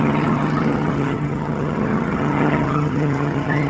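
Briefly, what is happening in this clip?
Light two-bladed helicopter flying low overhead, its rotor and piston engine making a steady drone.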